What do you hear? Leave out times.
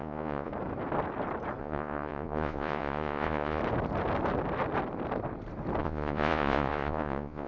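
Wind rushing over the microphone and mountain bike tyres rolling over a dry dirt trail on a fast downhill ride, with frequent knocks and rattles from bumps.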